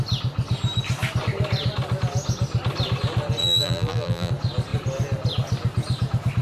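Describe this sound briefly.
A vehicle engine idling.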